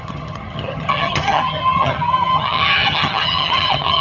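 Football players shouting on the pitch: one long, wavering call held from about a second in, with a couple of sharp knocks.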